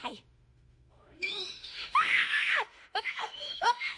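A person screaming, loudest and harshest about two seconds in, amid other wordless cries with wavering pitch.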